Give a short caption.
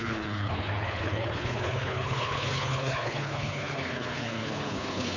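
Several racing motorcycles running at high revs, one after another, their overlapping engine notes climbing and sweeping down as they pass.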